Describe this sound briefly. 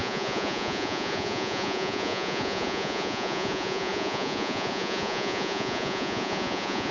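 Automatic French fries production line running: an even, steady machinery noise with one constant hum through it.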